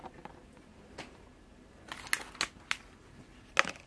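A few light clicks and taps as small plastic toy pieces are handled and set down on a tabletop, with a sharper tap near the end.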